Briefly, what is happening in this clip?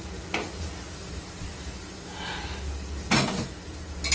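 Kitchenware clattering as a glass pot lid is picked up by a sink.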